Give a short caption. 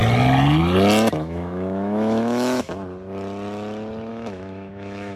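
BMW G82 M4's twin-turbo straight-six through a Fi Exhaust valved catback with catless downpipes, pulling away hard.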